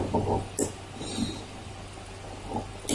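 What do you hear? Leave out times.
Computer mouse clicking in a small room.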